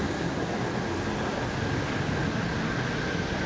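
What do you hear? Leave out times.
The turbocharged inline five-cylinder engine of an Audi S2 drag car idling steadily.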